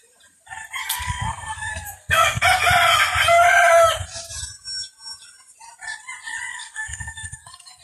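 A rooster crowing: one long crow starting about half a second in and loudest in its second half, then a fainter crow near the end.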